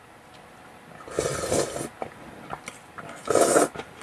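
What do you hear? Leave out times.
Eating at a plastic bowl of noodle soup: a few short slurps of noodles and broth.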